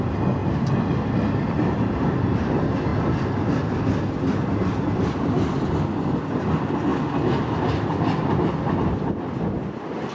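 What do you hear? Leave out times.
Freight train of autorack cars rolling past at close range: a steady rumble of steel wheels on rail.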